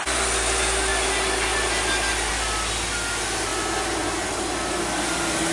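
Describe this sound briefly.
Tour buses driving past on a road.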